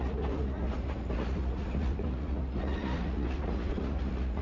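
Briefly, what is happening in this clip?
Passenger train cars rolling along the rails with a steady rumble and clatter of wheels on track. A few times a short, high wheel squeal rises over it as the train takes the curves.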